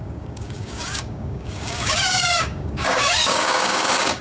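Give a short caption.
Cordless power drill running in about a dozen short bursts on the wooden table frame, some of them spinning up with a rising whine.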